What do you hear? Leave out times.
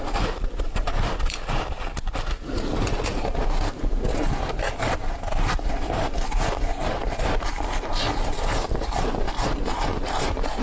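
Soft crushed ice being bitten and chewed in big mouthfuls, close-miked: a continuous dense, crunchy crackle.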